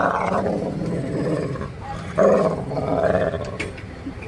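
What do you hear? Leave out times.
A pit bull play-growling in uneven pitched bursts while rolling on its back.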